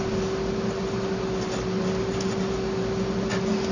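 Felt-tip permanent marker writing on paper in a few faint short strokes, over a steady low hum.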